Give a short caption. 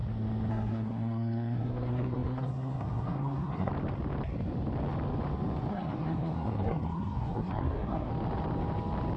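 Suzuki GSX-R1000 inline-four engine running under load on a twisty road, its note rising and falling several times as the throttle is rolled on and off through the bends. Wind rushes over the microphone throughout.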